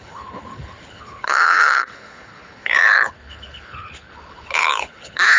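Pet crows cawing: four loud caws, the first about a second in and the last two close together near the end.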